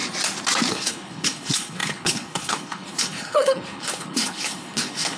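Pogo stick bouncing on concrete: its rubber tip strikes the slab and the spring clacks in a quick, even run of taps, about three a second.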